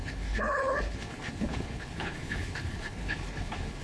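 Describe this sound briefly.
Golden retriever puppies, about three weeks old, making small calls while playing together.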